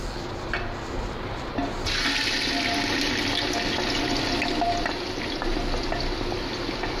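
Sliced onions going into hot ghee in a clay pot: a loud sizzle starts suddenly about one and a half seconds in and keeps going, with a few light clicks as the wooden spatula scrapes them off the plate.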